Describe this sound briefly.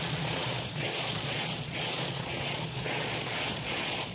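Dry fallen leaves crackling and rustling as they are gathered and carried onto a leaf pile. A dense run of crunches, pausing briefly a few times.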